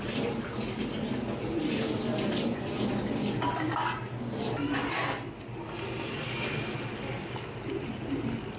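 Metal utensils clattering against a metal cooking pot of water, with two sharp clanks about three and a half and four and a half seconds in, and water sloshing.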